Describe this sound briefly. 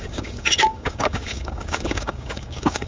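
Scattered small clicks and knocks of hand tools and parts being handled during engine work.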